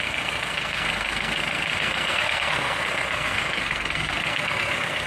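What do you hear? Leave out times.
Road traffic: steady engine and tyre noise, with heavy vehicles passing close.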